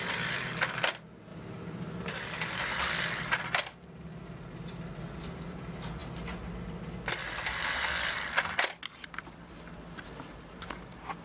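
Lego 'useless machine' working: its small electric motor and plastic gears whirr in three bursts of about one and a half seconds each, with clicks and clatter of plastic parts, as the mechanism throws the toggle switch back after it is flipped.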